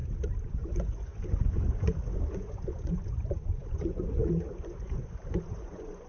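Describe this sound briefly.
Wind buffeting the microphone in uneven gusts, with water splashing and gurgling along the hull of a 12-foot flat-iron skiff sailing downwind.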